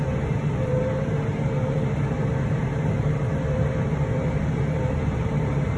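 John Deere cotton picker running steadily as it drives, heard from inside the cab: a deep engine drone with a steady whine from the machine above it.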